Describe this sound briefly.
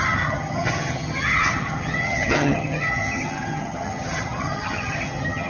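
Small birds chirping over a steady high insect drone.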